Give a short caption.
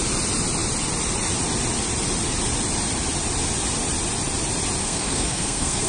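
Devi's Fall (Davis Falls), the outflow of Phewa Lake, pouring into its gorge in heavy flow: a loud, steady rush of falling water.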